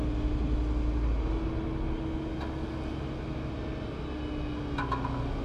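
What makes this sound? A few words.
diesel engine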